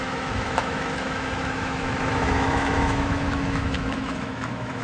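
Toyota Camry pulling out of a parking space, its engine running with a steady hum and tyre and road noise that swell a little about midway.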